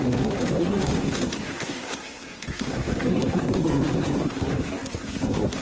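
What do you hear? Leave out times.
Mountain bike riding down a dirt trail.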